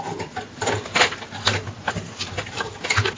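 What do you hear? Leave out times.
Irregular clicks, taps and knocks of a screwdriver and pliers working on a wall fan's metal motor housing and plastic parts as the motor is taken apart, with a few louder knocks.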